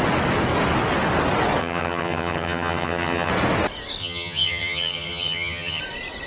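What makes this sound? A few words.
birds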